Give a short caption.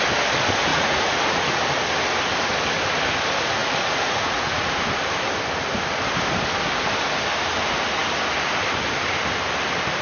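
Steady rush of surf and breaking waves, with wind buffeting the microphone.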